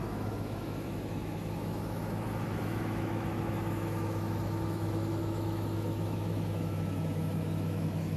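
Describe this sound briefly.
Diesel engine of a Caterpillar D7 bulldozer running steadily.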